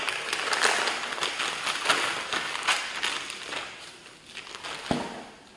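Plastic packaging crinkling and crackling as a bundle of hair extensions is pulled out and handled, with a single sharp knock about five seconds in and a brief last rustle near the end.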